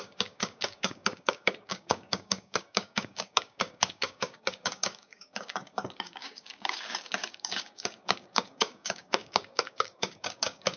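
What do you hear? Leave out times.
Wire whisk mashing hard-boiled eggs in a stainless steel bowl.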